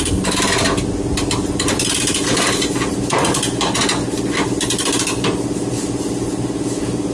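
Chassis-straightening rig pulling a bent car chassis with a chain: a steady mechanical hum under repeated metal clicks and clanks, with one sharp knock about three and a half seconds in.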